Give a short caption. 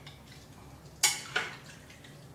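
A spoon stirring a slow cooker full of beef, wine and stock, knocking against the crock in sharp, irregular clinks, several of them in close pairs.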